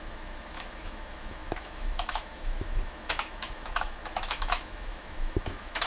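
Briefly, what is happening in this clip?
Typing on a computer keyboard: scattered, irregular keystrokes in small clusters, with pauses between them.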